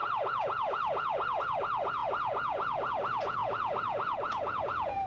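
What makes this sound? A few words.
siren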